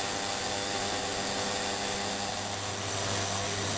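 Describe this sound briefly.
Ultrasonic fuel-injector cleaning bath running with six fuel injectors submerged in heated solution and being pulsed: a loud, steady high-pitched whine over a low hum.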